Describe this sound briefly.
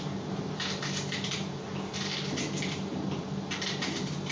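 Hand food preparation at a kitchen counter with a knife.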